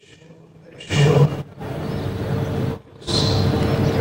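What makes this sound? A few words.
stadium ambience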